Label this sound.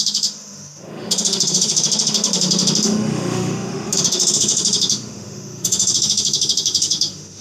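sunbird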